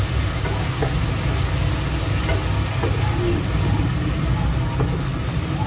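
Chicken pieces sizzling in a hot pot as soy sauce is poured over them, with a few light clicks of a metal spatula.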